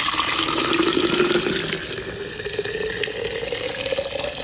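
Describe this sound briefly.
Homemade bone broth poured from a glass pitcher into a glass jar, the pitch of the filling jar rising steadily as it fills, with a few sharp glass clinks. After a short pause the pour resumes more softly.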